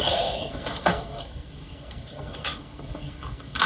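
A few faint, separate clicks of small plastic Lego pieces being handled and pressed onto a building plate, the loudest near the end.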